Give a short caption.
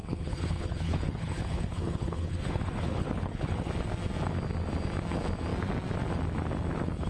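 DJI Phantom quadcopter's motors and propellers buzzing steadily, heard from the camera mounted on the drone, with the pitch shifting slightly as it manoeuvres.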